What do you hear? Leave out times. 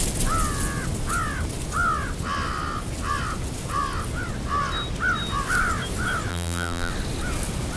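Bald eagles calling: groups of thin, high, quickly repeated chittering notes, broken by short pauses and coming again and again. A steady low rumble of wind lies underneath.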